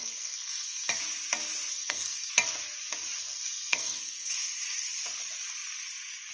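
Chorizo, pork belly and carrots sizzling in a metal wok while a wooden spoon stirs them. The spoon knocks and scrapes against the wok about seven times, the sharpest about two and a half seconds in.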